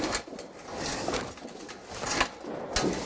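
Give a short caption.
Pigeons cooing, with scattered clicks and knocks from the metal hoist ladder as it is hauled upright.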